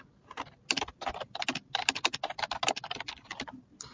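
Typing on a computer keyboard: a quick, uneven run of key clicks that starts about half a second in and stops just before the end.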